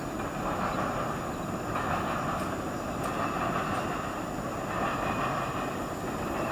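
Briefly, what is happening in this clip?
CN freight train of container cars rolling past, a steady rumble of wheels on the rails.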